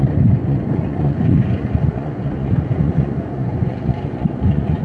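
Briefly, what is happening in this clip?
Low, steady rumble of a purse-seine fishing vessel's engine as it motors out, with wind buffeting the microphone.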